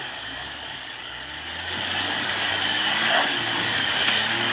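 Jeep Cherokee engine working hard as the mud-covered truck climbs out of a mud hole; its note sags about a second in, then rises and grows louder. A short knock about three and a half seconds in.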